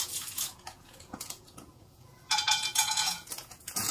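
Plastic packet of raw peanuts crinkling as it is handled, then, about two seconds in, peanuts tipped into a non-stick wok with oil, clattering against the pan.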